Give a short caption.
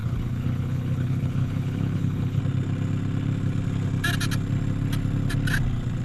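Small Mercury tiller outboard motor running steadily, pushing an aluminium boat, with a few light clicks over it.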